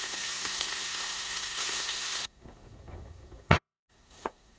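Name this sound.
frying steak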